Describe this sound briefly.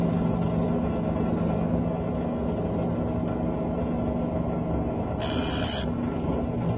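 Central Machinery 5-speed bench drill press running with a steady motor hum as a 1/8-inch bit is fed through a silverware ring into the wooden mandrel beneath.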